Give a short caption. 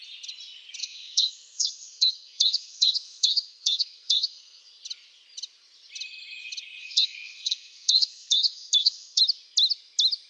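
A small songbird singing.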